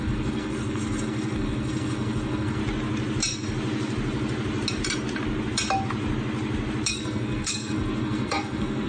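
About seven light clinks, spread over the second half, as sliced carrots are tipped from a plate into a slow cooker's crock, over a steady low mechanical hum.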